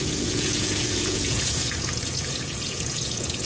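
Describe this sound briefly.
Fisher & Paykel WL8060P1 top-loading washing machine filling: water rushes into the drum continuously.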